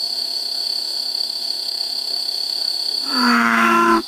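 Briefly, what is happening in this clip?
A male American bullfrog giving its breeding-season advertisement call.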